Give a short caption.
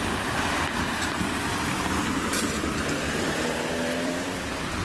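Road traffic: the engines and tyres of passing cars and buses.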